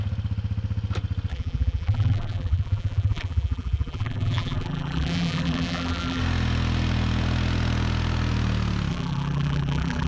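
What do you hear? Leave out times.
ATV engine running under load as it drags a fallen tree on a chain through snow, wheels spinning.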